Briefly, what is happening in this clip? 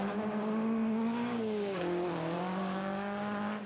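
Several small rallycross cars of up to 1600 cc racing together, their engines revving up and dropping again and again through gear changes and throttle lifts, with several engine notes overlapping.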